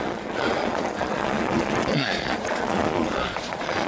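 Mountain bike rolling down a dirt and gravel trail: steady tyre noise with many small clicks and rattles from stones and the bike. A brief faint voice comes about two seconds in.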